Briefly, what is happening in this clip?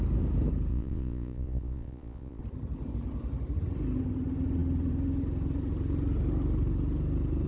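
Motorcycle engine running as it is ridden at low town speed, with a heavy low rumble underneath. The engine note drops back and picks up again a few times, as with throttle changes.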